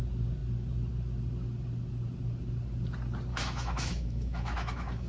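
Low steady room hum, with a few short scratchy strokes of a paintbrush on canvas past the middle.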